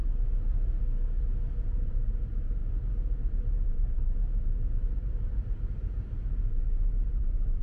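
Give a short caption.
Low, steady rumble of a car ferry's engines heard from the open deck, mixed with wind and rushing water.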